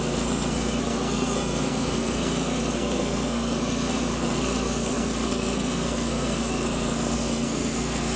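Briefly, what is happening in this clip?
Portable bandsaw sawmill running steadily under load, its engine holding an even note as the band blade cuts lengthwise through a cant.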